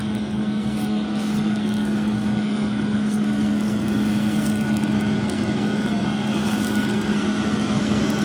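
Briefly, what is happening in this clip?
JCB Fastrac 4190 tractor running while pulling a Fendt 4160V round baler at work: a steady engine drone with a constant low hum, growing gradually louder as the outfit comes closer.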